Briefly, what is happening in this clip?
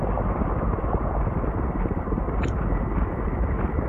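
Steady rumble of a drone in flight, as picked up by its onboard camera: engine and wind noise. It sounds dull.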